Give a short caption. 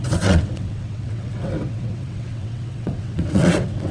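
Chef's knife chopping an onion on a cutting board.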